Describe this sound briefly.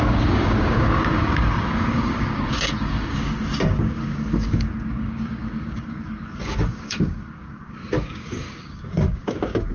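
Handling noise from a King 2.5 piggyback-reservoir shock being worked into place by hand.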